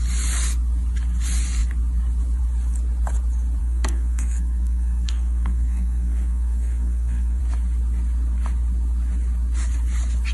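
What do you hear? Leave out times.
Steady low hum throughout.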